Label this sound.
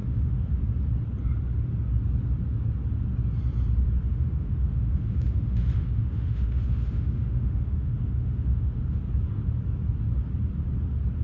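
rumble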